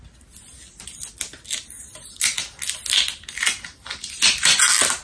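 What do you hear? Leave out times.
Sticky packing tape being peeled and pulled off an item by hand, in a series of short, irregular rips.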